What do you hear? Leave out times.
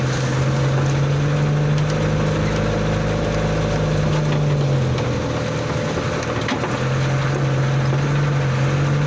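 Old truck's engine heard from inside the cab while it is driven off-road on a muddy track, working steadily with its note rising and falling as the throttle changes.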